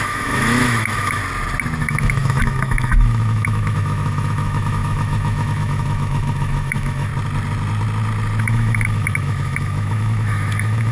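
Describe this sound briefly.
Arctic Cat King Cat 900 snowmobile's two-stroke twin engine held at high revs under load on a deep-snow climb.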